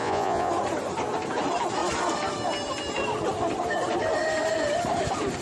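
A large flock of free-range chickens clucking continuously, many birds calling over one another, with a few longer drawn-out calls among the clucks.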